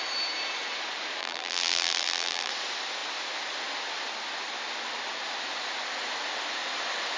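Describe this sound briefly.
JR West KiYa 141 diesel track-inspection railcar set running through the station.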